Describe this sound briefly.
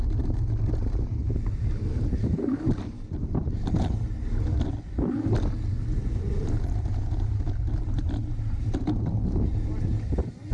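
Wind buffeting a bike-mounted action camera's microphone and a mountain bike's knobby tyres rolling fast over a dirt trail, a continuous low rumble with frequent clicks and rattles as the bike hits bumps.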